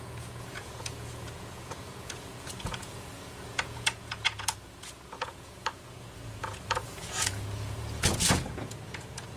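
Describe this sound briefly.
Light clicks and taps of small metal parts and hand tools being handled on a workbench during chainsaw reassembly, irregular throughout.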